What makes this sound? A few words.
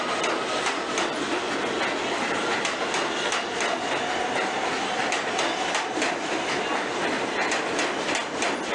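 subway train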